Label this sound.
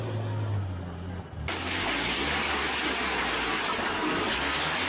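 truck engine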